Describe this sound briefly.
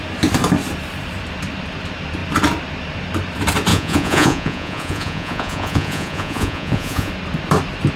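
Cardboard box being slit open with a knife and handled: scattered scrapes, taps and clicks of blade and cardboard.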